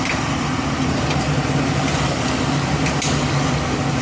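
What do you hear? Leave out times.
Miele PT 5136 tumble dryer running with its door open: a steady hum from the machine, with the turning drum and the clothes tumbling inside giving irregular clicks and knocks.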